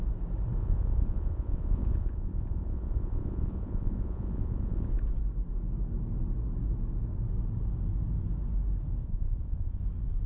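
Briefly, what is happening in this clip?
Car being driven on city streets.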